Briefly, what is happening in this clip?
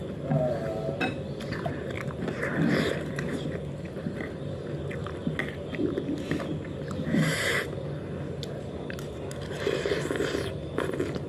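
Close-up eating sounds: biting and chewing crunchy fried food.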